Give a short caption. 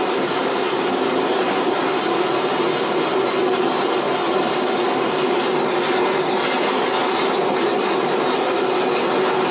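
Large gas burner flame burning with a steady rushing noise while sterling silver is melted.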